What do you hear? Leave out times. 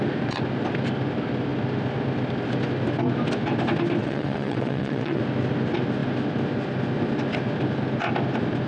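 A steady low mechanical hum runs under scattered sharp clicks and knocks of hands and tools handling the wiring of an outdoor air-conditioner unit.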